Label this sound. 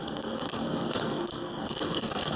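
piping bag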